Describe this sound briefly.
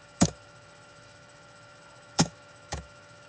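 Five sharp knocks on a desk at uneven intervals.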